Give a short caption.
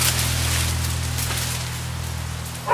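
A low, steady droning tone fades slowly away under a faint crackling hiss. A single short pitched call.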